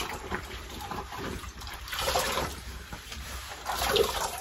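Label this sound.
cloth wiping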